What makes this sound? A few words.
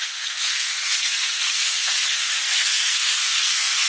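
rain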